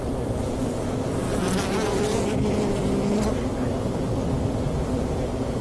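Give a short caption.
Honeybees buzzing around their hive entrances: a steady hum of many bees.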